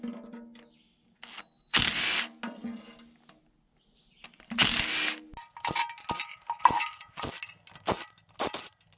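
Cordless impact driver spinning out the oil pan bolts on an upside-down Ford 429 big-block, in three short bursts about two and a half seconds apart. These are followed by a quick run of sharp clicks and knocks of the tool and bolts over the last few seconds.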